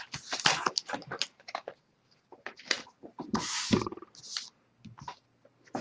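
Magic: The Gathering cards being handled and fanned through by hand: a scatter of light clicks and paper rustles, with a louder short rustle about three and a half seconds in.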